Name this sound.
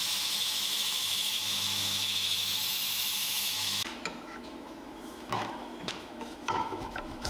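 belt sander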